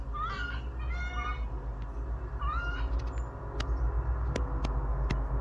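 A dog whining in three short, high-pitched, rising calls in the first three seconds, with a few sharp clicks later and a steady low rumble underneath.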